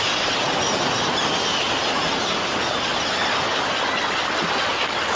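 Many birds calling at once, a dense chatter of short high calls over a steady hiss of wetland ambience.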